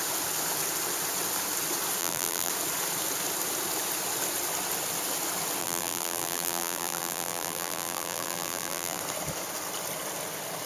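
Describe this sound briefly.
Freshwater stream running over boulders into a rocky pool.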